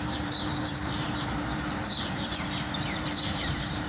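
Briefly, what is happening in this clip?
Birds nesting in a CCTV camera housing chirping.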